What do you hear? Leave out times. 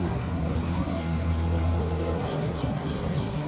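Park ambience: a steady low rumble.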